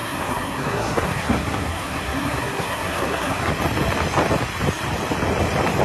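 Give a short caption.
Large Caterpillar hydraulic excavator at work: its engine running steadily while the steel bucket scrapes and knocks against broken rock.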